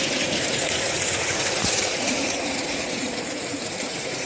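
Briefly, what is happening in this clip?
Battery-powered Lego trains running on plastic Lego track: a steady electric motor whine with fine, quick clicking of the wheels over the track joints.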